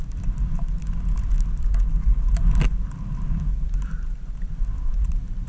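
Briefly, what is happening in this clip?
Wind buffeting the microphone of a skier's action camera during a descent through deep powder: a steady low rumble. Several sharp clicks break through it.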